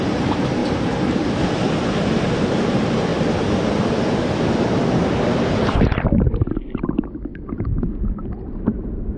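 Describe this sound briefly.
Steady rushing of flowing stream water.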